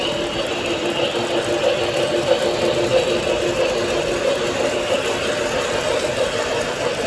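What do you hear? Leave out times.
O-gauge model freight cars rolling past on three-rail track: a steady rumble of metal wheels on the rails with a humming tone running through it.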